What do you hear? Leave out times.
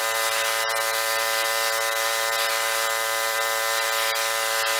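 Gas-engine pressure washer running steadily, with the high-pressure spray hissing from the wand against the aluminium hull.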